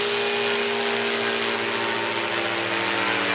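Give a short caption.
Powered parachute's engine and propeller running in flight, a steady loud drone whose pitch drifts slowly up and down.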